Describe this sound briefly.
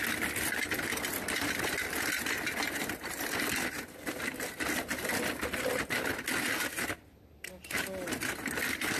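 Homemade tracked robot driving on ice: its electric drive motors whine steadily under a fast, continuous clatter of the track links, with a few sharper knocks as it meets obstacles.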